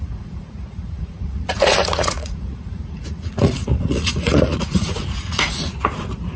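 The peeled-back paper-and-foil lid and the paper cup of an instant noodle cup being handled. There is a soft crinkling rustle about one and a half seconds in, then a few light clicks and taps.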